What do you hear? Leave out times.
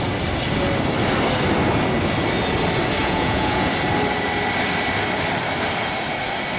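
Boeing 777 airliner's jet engines on final approach and landing.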